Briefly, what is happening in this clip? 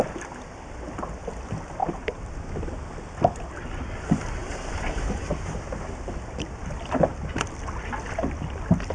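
Sea water lapping against the hull of an inflatable boat, with a steady low wind rumble on the microphone and scattered, irregular knocks and taps.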